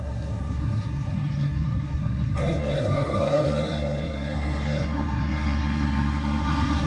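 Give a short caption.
Semi-trucks in a passing convoy sounding their air horns.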